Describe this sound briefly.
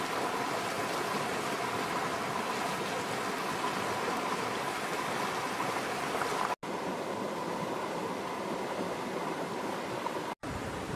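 Rushing stream tumbling over rocks.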